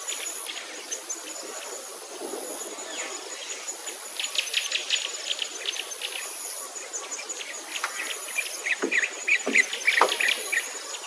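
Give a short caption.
Birds singing.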